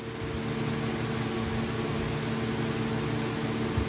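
A machine humming steadily: a low drone with an even hiss over it, with no change in pace.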